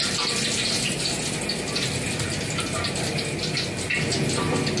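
Thin strips of tempeh frying in hot oil in a wok: a steady sizzle with crackles, and clicks and scrapes of a spatula stirring and lifting the pieces.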